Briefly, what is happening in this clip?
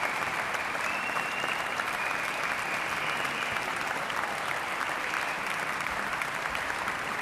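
Audience applauding steadily in a concert hall, a dense even patter of many hands clapping.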